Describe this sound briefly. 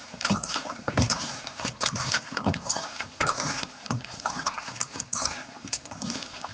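Raw duck pieces being mixed and kneaded by hand in a stainless steel bowl.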